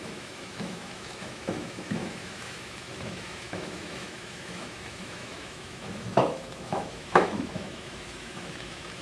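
Cooked beans sizzling in bacon fat in a nonstick frying pan while a spatula stirs them: a steady frying hiss with soft scraping strokes. About six and a half to seven and a half seconds in, the spatula knocks against the pan three times, louder.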